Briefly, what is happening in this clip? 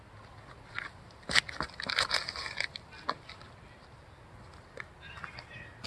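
A disc golfer's feet crunching and scuffing on the tee pad during a backhand drive.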